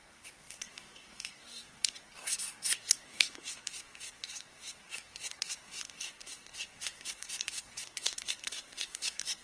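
Rapid, irregular small clicks and scrapes of metal handling as a tiny screw is turned into a brass screw-holding adapter with a screwdriver, starting about half a second in and growing busier toward the end.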